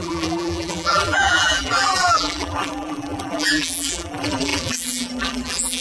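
A shrill animal cry about a second in, lasting roughly a second, followed by a few sharp clicks, over a faint steady low hum.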